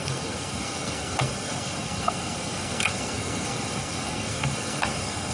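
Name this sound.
knocking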